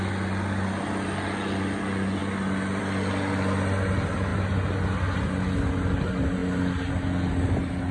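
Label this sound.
dump truck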